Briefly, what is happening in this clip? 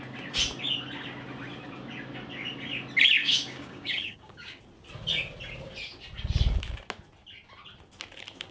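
Pet budgerigars chirping and chattering, with several short bursts of wing flapping.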